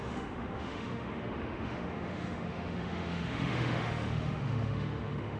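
Hitachi 8 kg top-loading washing machine running at the start of its spin cycle, its motor hum getting louder about halfway through. The machine runs instead of stopping on the C8 door-switch error, a sign that the new door switch has fixed the fault.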